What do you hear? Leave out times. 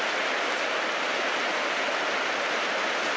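Steady rush of river water flowing: the current of a winter river running past a gravel bank.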